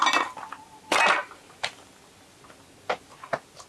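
A run of sharp clicks and knocks: a clattering burst at the start, the loudest knock about half a second in, then a single click and a few fainter ticks.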